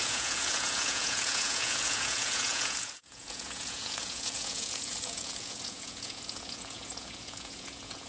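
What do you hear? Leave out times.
Seasoned pork chops frying in hot peanut oil in a skillet.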